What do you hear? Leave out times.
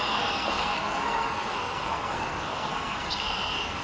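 Outdoor background noise: a broad rushing sound that slowly fades away.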